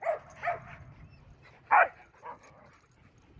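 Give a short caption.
A Siberian husky and a Rottweiler at rough play, giving short barks and yips in scattered bursts, some in quick runs of three or four.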